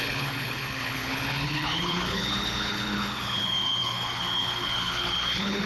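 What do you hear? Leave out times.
Electric RC plane's Hacker A10-15S brushless motor and propeller whining as the throttle is worked.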